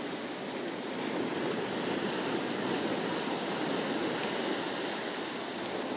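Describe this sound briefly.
Sea waves breaking and washing up a sandy shore.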